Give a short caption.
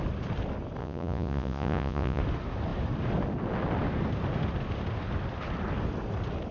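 Wind buffeting the microphone of a camera on a mountain bike riding fast down a dirt trail, over steady tyre noise on dirt and gravel with scattered small clicks and rattles.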